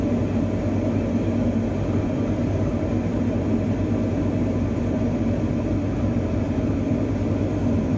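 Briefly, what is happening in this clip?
Turboprop airliner's engine and propeller heard from inside the cabin: a loud, steady drone with a constant low hum.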